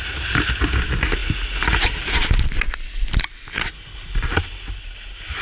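Wind buffeting a handheld action camera's microphone during a snowboard run, with the board hissing and scraping over packed snow. A quick series of sharp knocks and clicks comes about two to three and a half seconds in.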